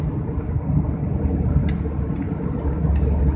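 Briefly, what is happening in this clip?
Steady cabin drone of an Airbus A320-family airliner in the climb after takeoff: engine and airflow rumble, heaviest in the low end, with a faint hiss above that swells slightly now and then.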